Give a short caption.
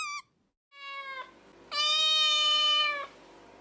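A series of four high-pitched squeaky calls. The first is short and arching.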